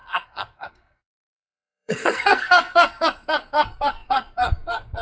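A man laughing in quick, rhythmic 'ha-ha' pulses. The laugh dies away about half a second in, then starts again after a short pause and runs for about four seconds.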